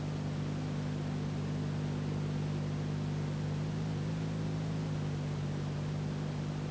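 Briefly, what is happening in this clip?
Steady hiss with a low electrical hum made of several steady low tones and no other sound: the background noise of an old film transferred to videotape.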